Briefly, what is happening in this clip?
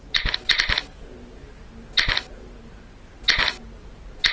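A series of sharp clicks at irregular intervals, about six in all, several of them in quick pairs.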